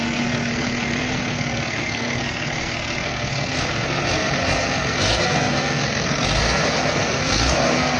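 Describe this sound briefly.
Farm tractor's diesel engine running steadily close by as the tractor moves off pulling a loaded bale trailer.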